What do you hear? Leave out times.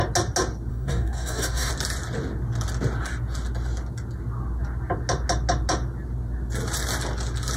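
A measuring spoon tapping in quick runs of light clicks as tablespoons of cornstarch are scooped into a saucepan.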